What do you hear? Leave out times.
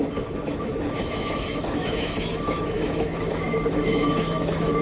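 Sri Lankan diesel passenger train crossing a long viaduct: a steady engine drone and wheels running on the rails.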